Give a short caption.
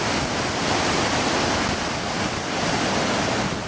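Heavy ocean surf breaking and rushing on the shore in a big swell, its loudness rising and falling wave by wave, with wind buffeting the microphone.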